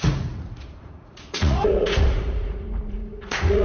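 Bamboo shinai striking kendo armour together with stamping footwork on a wooden floor: three sharp hits about a second and a half apart. After the second hit comes a long held shout, a kiai.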